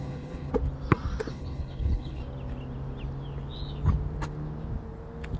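A basketball bouncing on an asphalt court a few scattered times: two knocks about a second in, another about four seconds in and one near the end. Faint bird chirps come in the middle.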